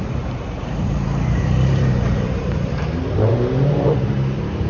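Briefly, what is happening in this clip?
Porsche sports-car engine and exhaust running at low speed with a deep, steady rumble.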